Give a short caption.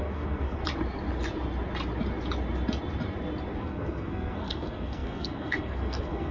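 Fingers squishing and mashing rice with dal on a plate, with chewing and many small scattered clicks, over a steady low hum.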